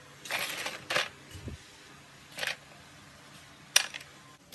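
Small metal parts of a dismantled bench drill's spindle and chuck assembly clicking and clinking as they are handled and set down, with a brief scrape early on, a dull thump about one and a half seconds in, and a sharp click near the end.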